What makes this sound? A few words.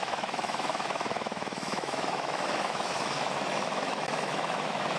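helicopter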